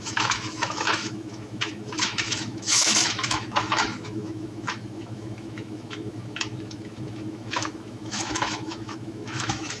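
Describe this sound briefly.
Thin Bible pages being leafed through by hand: a run of brief papery rustles and flicks.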